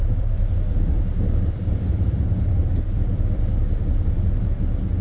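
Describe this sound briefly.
Ship's machinery rumbling steadily, a deep continuous hum with a few brief dips.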